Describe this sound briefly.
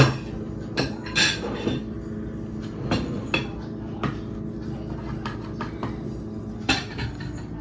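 Cutlery and plates clinking with scattered sharp clicks as a meal is eaten.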